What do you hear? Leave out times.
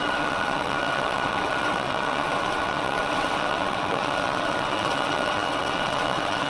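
1999 Nova Bus RTS-06 transit bus with its Detroit Diesel Series 50 engine running steadily, a constant high whine over even engine noise, with no rise or fall in pitch.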